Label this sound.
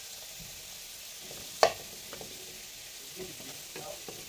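frying food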